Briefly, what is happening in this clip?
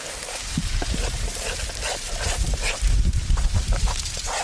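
Soya chunks and scrambled egg sizzling in a frying pan.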